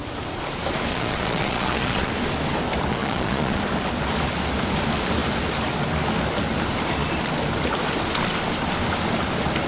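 Loud, steady rush of running water close to the microphone.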